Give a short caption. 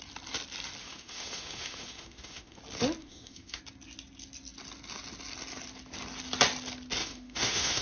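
Plastic packaging crinkling and rustling as a package is unwrapped, with scattered sharp crackles.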